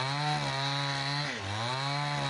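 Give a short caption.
Small two-stroke chainsaw at full throttle, ripping a log lengthwise.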